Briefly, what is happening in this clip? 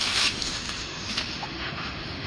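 Night insects and crickets calling steadily, with a higher chirping trill that comes and goes.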